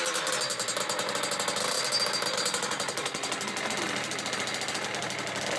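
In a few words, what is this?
moped engine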